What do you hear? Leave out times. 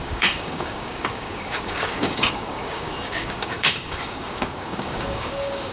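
Scattered sharp clicks and taps with a few soft low thumps as a Dalmatian puppy clambers about on a folding sun lounger, its paws and claws knocking on the lounger's frame and fabric.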